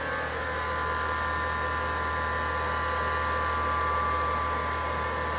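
Electric air compressor running steadily, its motor and pump humming as it fills the tank.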